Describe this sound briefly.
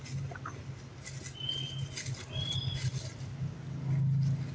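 Songbirds chirping in short repeated phrases, over footsteps crunching through dry leaf litter and a few dull low thuds.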